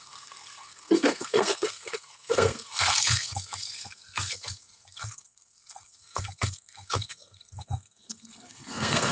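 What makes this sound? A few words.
simmering gravy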